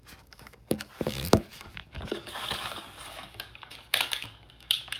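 Clear plastic blister tray crackling and clicking as a toy dinosaur figure is worked loose from it by hand. Irregular snaps, the loudest about one and a half seconds in.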